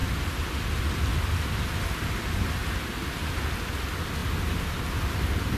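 Steady outdoor background noise: an even hiss with a low, uneven rumble of light wind on the microphone.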